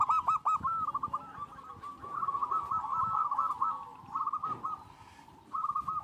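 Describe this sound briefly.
Zebra dove (perkutut) singing.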